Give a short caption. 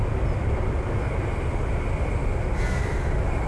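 Steady low rumble of road traffic.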